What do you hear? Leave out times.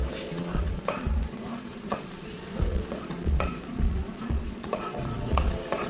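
Blue Band margarine sizzling as it melts in a frying pan, pushed around with a wooden spatula that scrapes and taps against the pan.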